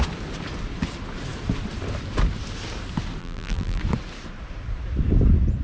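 Footsteps walking along an outdoor path, irregular steps over wind noise, with a louder low wind rumble on the microphone about five seconds in.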